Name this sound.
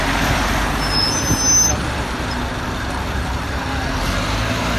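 siren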